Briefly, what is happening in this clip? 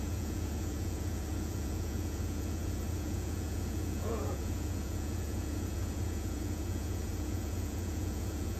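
Hoover Nextra top-loading washing machine spinning, a loud steady deep hum that does not change.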